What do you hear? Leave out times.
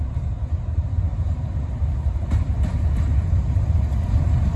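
A Class 37 diesel locomotive, with its English Electric V12 engine, approaches and passes close by hauling coaches.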